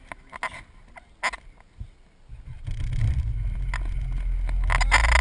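Yamaha jet ski engine coming in about halfway through and then running steadily as a low hum. Before it there are only scattered light knocks and clicks.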